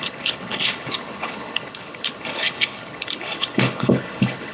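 Small brass bearing bosses being deburred by hand with a deburring tool: faint, scattered scraping and ticking of the blade on the brass. A single sharp click about four seconds in, followed by two softer ones.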